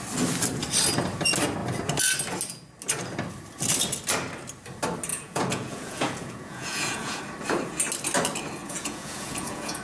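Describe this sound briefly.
Metal parts clinking and knocking as a power window regulator's steel track and brackets are handled and test-fitted against a door frame of perforated steel strapping. The irregular knocks and rattles come in quick clusters.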